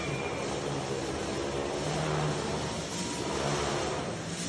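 Motorcycle engines revving steadily as the bikes ride around inside a steel-mesh globe of death, the revs swelling and easing every second or so.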